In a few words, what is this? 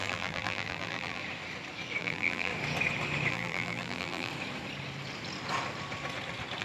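boat engine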